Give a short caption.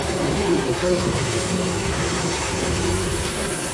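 Loaded coal hopper cars of a freight train rolling past close by: a steady, loud rumble of steel wheels on rail, with a held tone of wheel squeal over it.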